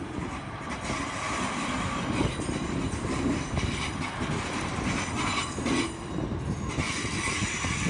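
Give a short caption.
Two-car Class 156 diesel multiple units running through the station throat, their wheels clattering over the points and crossings in rapid knocks.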